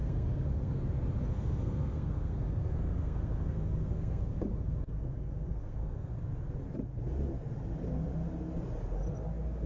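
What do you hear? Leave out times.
Motor scooter engine running with a steady low rumble of wind on a helmet camera's microphone as the scooter rides slowly along a lane.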